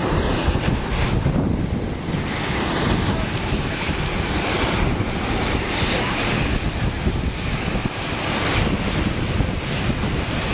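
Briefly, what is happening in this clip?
Wind buffeting the microphone: a loud, uneven rumbling rush.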